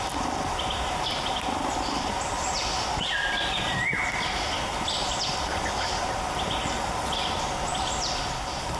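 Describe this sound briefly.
Forest birds calling: many short, falling whistled notes and a few brief held whistles, over a steady background hum.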